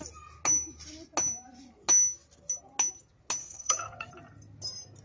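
Hand hammer striking metal on a small steel anvil disc, about eight sharp, irregularly spaced blows, each with a brief high ring, while a buffalo chain's links and hook are hammered into shape.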